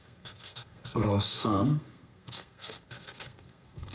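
Pen writing on a paper notepad in a run of short strokes. A man's voice is heard briefly a little after a second in.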